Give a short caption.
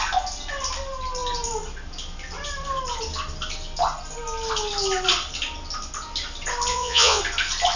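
Water splashing and dripping in a half-filled bathtub as a wet cat is lifted out.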